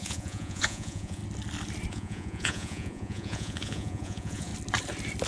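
Hands digging and pulling at thick wet mud, with a few sharp squelches about a second, three seconds and five seconds in, over a steady low engine drone.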